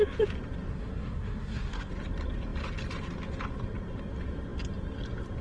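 Steady low rumble of a car's engine idling, heard from inside the cabin, with faint scattered clicks and smacks of eating.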